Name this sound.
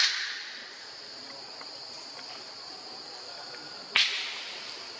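insects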